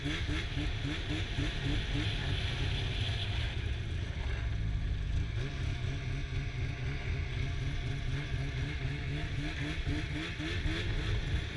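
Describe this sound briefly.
2015 Arctic Cat ProCross 800 snowmobile's two-stroke twin engine running at part throttle, its pitch wavering as the sled moves.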